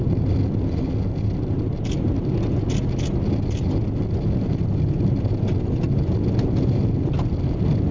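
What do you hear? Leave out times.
Vehicle driving along a gravel road, heard from inside the cabin: a steady low rumble of tyres and engine.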